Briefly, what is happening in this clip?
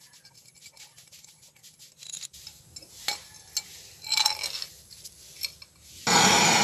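Light clinks and taps of a glass beaker being handled and set down over a crucible.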